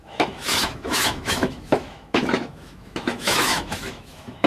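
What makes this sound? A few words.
hand plane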